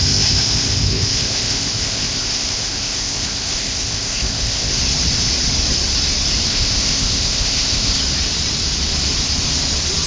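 Steady hiss of water spraying and splashing from a fountain, over a low, uneven rumble.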